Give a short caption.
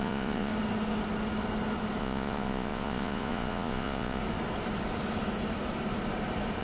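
Toyota Land Cruiser 60 Series driving at highway speed, heard from inside the cabin: a steady engine drone over road noise.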